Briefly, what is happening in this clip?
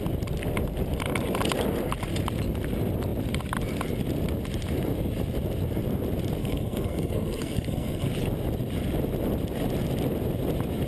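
A Mondraker Kaiser downhill mountain bike rolling fast down a gravel dirt track. Tyres rumble over the gravel and wind buffets the camera microphone, with scattered clicks and rattles from the bike jolting over bumps.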